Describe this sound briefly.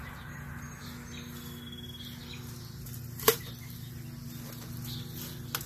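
Long-handled bulb planter worked down into hard, dry soil.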